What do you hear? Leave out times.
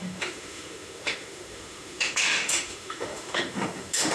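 A metal spoon stirring and scraping onions and spices frying in an aluminium pressure cooker, with clinks of metal on metal.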